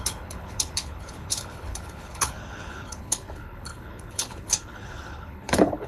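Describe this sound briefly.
Irregular small metallic clicks, taps and light rattles as the steel ends and fittings of new throttle cables are handled and fed through the frame gap by the steering head.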